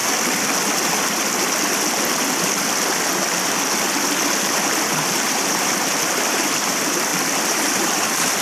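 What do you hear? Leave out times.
Steady rushing and babbling of a shallow, rocky forest stream.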